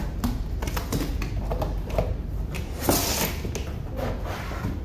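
Cardboard cartons being handled: scattered taps, clicks and rustles as an outer box is slid off an inner one, with a louder scraping rush of cardboard on cardboard about three seconds in.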